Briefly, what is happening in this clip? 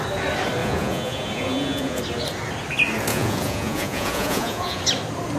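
Birds calling at a grain-feeding spot where common mynas, spotted doves and a house sparrow gather.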